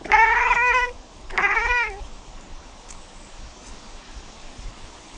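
Domestic cat meowing twice, loud and close: a steady meow of about a second, then a shorter one that wavers in pitch.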